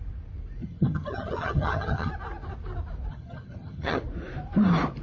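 Laughter and chuckling from a theatre audience, starting about half a second in, with a couple of louder short bursts near the end.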